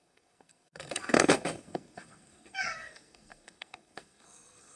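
A loud noisy scuffle or clatter about a second in, then a cat meows once, a short call falling in pitch, about three seconds in.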